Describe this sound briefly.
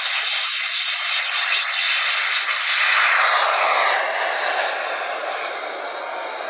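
Kerosene turbine engine of a radio-controlled CT-114 Tutor model jet at full power on its takeoff run and climb-out.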